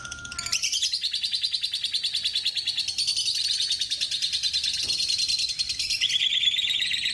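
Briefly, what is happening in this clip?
Fischer's lovebird singing a long 'ngekek'.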